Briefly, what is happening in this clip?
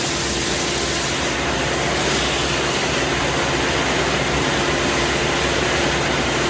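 Compact street sweeper running steadily while its rotating side brush scrubs brick paving along a kerb: a constant engine hum under an even hiss.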